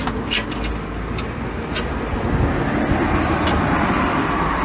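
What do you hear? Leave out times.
A few light metal clicks and taps as a lift block is set onto a stack of levelling plates on a Land Rover Discovery's rear axle spring seat, over a steady background rumble that slowly fades.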